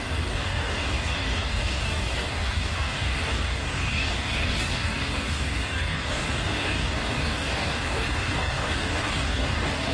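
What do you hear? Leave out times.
Freight train of autorack cars rolling past: a steady rumble of steel wheels on the rails.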